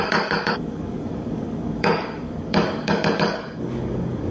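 Metal spoon tapping against a small ceramic dish, knocking thick Greek yogurt off the spoon: a quick run of about five clinks at the start, one more about two seconds in, and another run of five about three seconds in, each with a short high ring.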